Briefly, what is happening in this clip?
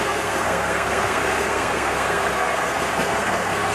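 A fishing boat's engine running steadily: a loud, continuous mechanical drone with a few light knocks.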